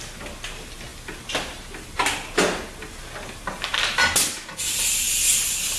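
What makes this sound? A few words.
air tool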